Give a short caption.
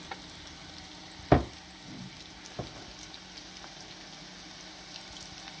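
Panko-breaded squid rings deep-frying in hot vegetable oil in a stainless steel pot.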